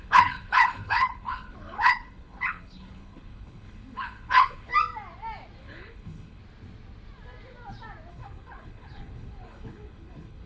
桃園八德埤塘生態公園, Bade Dist. - Birds and thunder sound
walking In the park, Dog sounds, Birds sound, Traffic sound, thunder sound, Tourists